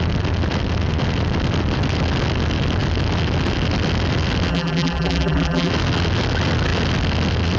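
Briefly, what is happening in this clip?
Steady wind rush on the microphone of an action camera moving through traffic, over a steady low vehicle drone.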